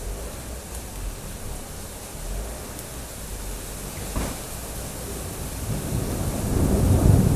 Vila de Gràcia, Barcelona, Barcelona, España - RAIN03112014BCN 01
Raw recording of rain.